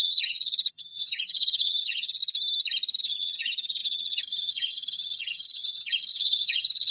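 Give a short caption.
Prinia (prenjak) calling in long, fast chattering trills, the 'ngetir' call.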